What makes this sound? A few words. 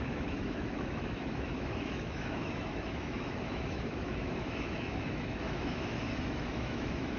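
aircraft engine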